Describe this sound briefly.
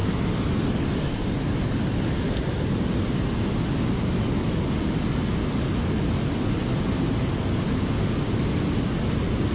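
Steady, loud rushing of river water pouring over a dam spillway and churning into whitewater.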